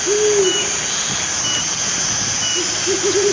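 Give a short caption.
Owl hooting in three runs of three or four low hoots.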